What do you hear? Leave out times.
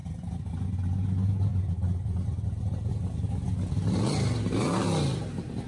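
Big-block Chevy V8 of a drag-racing Chevelle station wagon idling.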